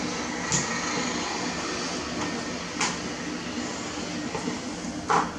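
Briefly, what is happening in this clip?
Four short, sharp taps and knocks from kitchen handling as beef liver is sliced with a knife over a plastic colander and the strips are laid on a wooden cutting board.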